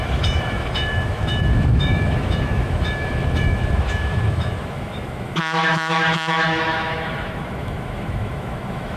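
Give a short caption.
Diesel train running past.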